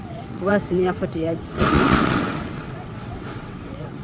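A sudden burst of hissing from a road vehicle about two seconds in, lasting about a second and then fading away.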